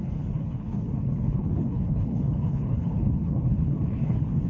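Steady low rumble of a jet airliner's engines and airflow heard inside the cabin, on final approach with the wing flaps extended.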